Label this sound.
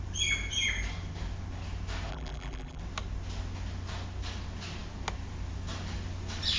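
chirping animal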